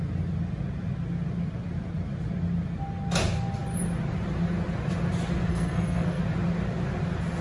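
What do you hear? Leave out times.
Toronto subway train heard from inside the car, running loud with rumble and rattle.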